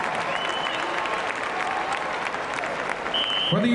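Crowd applause in an arena, a dense patter of clapping, with two short shrill whistles. A man's voice over the PA comes in near the end.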